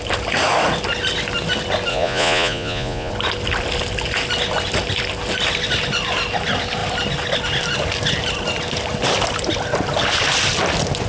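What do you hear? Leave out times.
African elephants wading into a shallow waterhole, the water splashing and sloshing.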